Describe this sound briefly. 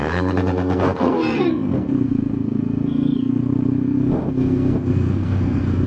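Motorcycle engines running at idle.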